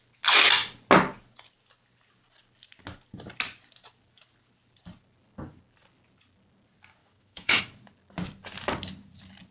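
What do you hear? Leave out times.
Cardboard craft parts being handled and worked.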